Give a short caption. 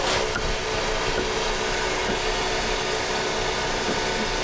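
A steady machine drone with a constant hum, with a few faint clicks over it.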